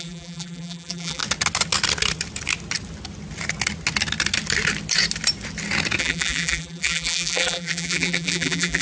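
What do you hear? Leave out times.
A craft-knife blade carving a bar of soap with a glitter-crusted top, giving a dense, crisp crackling crunch as shavings and chunks break away.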